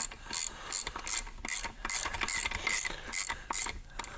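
Socket ratchet wrench clicking in quick repeated back-and-forth strokes as it runs down the connecting-rod cap nuts on a Ford Model A engine.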